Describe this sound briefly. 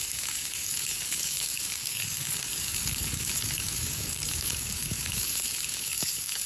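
Steady sizzling hiss with many small crackles and pops.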